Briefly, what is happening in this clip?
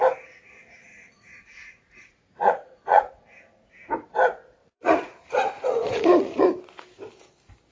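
Tibetan Mastiffs (Bhote dogs) barking in deep, resounding barks.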